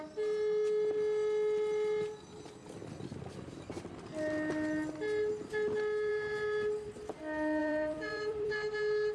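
Diesel locomotive two-tone air horn: a long high note, then a low note and a high note, sounded twice. Between and after the horn blasts a diesel engine runs under load.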